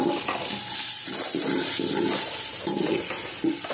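Sliced onions sizzling in hot oil in an aluminium pot, stirred with a slotted spoon that scrapes and knocks against the pot again and again.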